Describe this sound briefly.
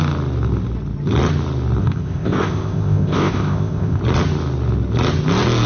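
Car engine revving up and falling back over and over.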